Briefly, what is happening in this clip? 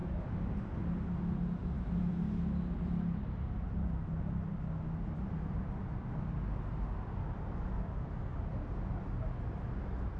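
Busy city street traffic: cars and buses running along a multi-lane avenue, a steady rumble of engines and tyres.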